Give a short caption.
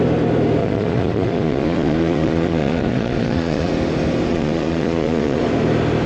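Motorcycle engine running on a winding downhill ride, its pitch rising and falling again and again with throttle and gear changes, over a steady rush of wind and road noise.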